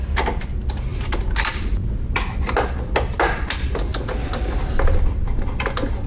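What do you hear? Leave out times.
Small screwdriver turning screws out of an HP Officejet 6500 inkjet printer's plastic frame, with irregular light clicks and taps of metal on plastic as the parts are handled.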